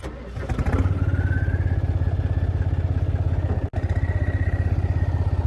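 John Deere tractor's diesel engine running, picking up and getting louder about a second in as the tractor pulls away, with a steady pulsing rumble. A high whine climbs in pitch over the next second or so and then holds steady.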